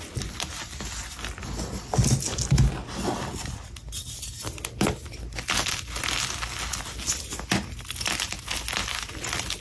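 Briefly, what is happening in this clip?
Gym chalk crunching close to the microphone as it is bitten and chewed: irregular crisp cracks and crunches with crumbly grinding between them.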